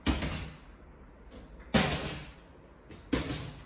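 Plastic drink bottles, two small and one large, being knocked over one at a time onto a hard floor: three separate clattering hits, shortly after the start, about two seconds in and near the end, the middle one the loudest, each dying away briefly.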